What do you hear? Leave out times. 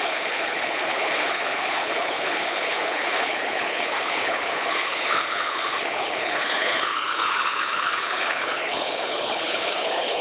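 Propane torch burning with a steady loud hiss as its flame heats a copper pipe elbow for soldering.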